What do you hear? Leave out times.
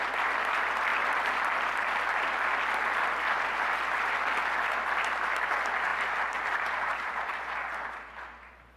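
Applause.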